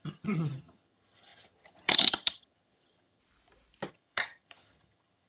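Close handling noise from multimeter test probes and their leads being picked up and set against the pins of a small relay: a loud rustling scrape about one and a half seconds in, then a click and a shorter scrape about three and a half seconds in.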